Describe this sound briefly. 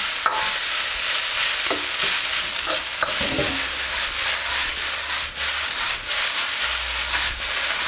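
Boiled rice sizzling in a hot, oiled wok while a metal ladle scrapes and clacks against the wok as it stir-fries the rice.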